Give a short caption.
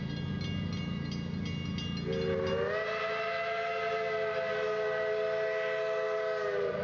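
Steam locomotive's three-chime whistle blowing a chord in the long, long, short, long grade-crossing pattern, each blast sagging in pitch as it opens and closes. Before the whistle comes a long stretch of steady low rumble with a slow pulse.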